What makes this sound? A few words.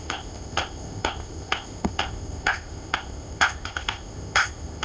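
snapping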